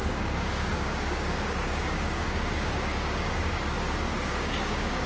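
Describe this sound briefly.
Cabin noise of a moving NEFAZ 5299 city bus: a steady low hum with road rumble.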